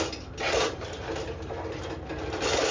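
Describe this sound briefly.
A few short, loud clattering bangs and rattles of hard objects being handled.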